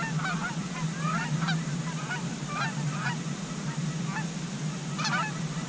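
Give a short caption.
Flock of Canada geese honking.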